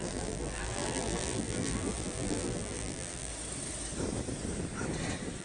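Wind buffeting the microphone of the phone or controller in strong wind: a loud, steady, low rumble that rises and falls a little, with no tones in it.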